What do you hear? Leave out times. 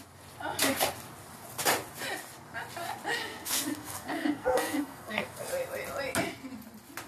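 A stick striking a hanging piñata, with sharp whacks coming at irregular intervals.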